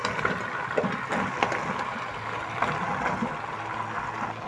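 Beef-and-tomato sauce bubbling in a pot on the stove, with a few soft knocks as chunks of peeled green banana are dropped in by hand.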